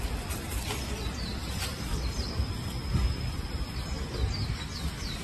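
Outdoor ambience of low, steady rumbling noise, with a few faint high bird chirps about one and a half seconds in and a short run of them near the end.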